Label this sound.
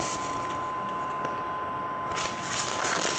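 book pages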